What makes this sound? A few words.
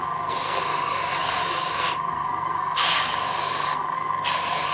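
airbrush compressor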